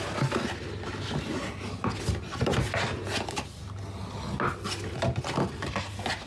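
Cardstock being folded along its score lines and burnished with a bone folder: soft rubbing and paper handling with a few sharp taps, the loudest about four and a half seconds in.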